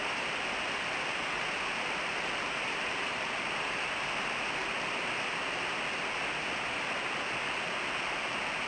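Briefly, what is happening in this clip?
Heavy rain falling steadily on tree leaves, roofs and grass: a dense, even hiss with no single drops standing out.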